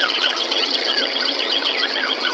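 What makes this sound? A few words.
water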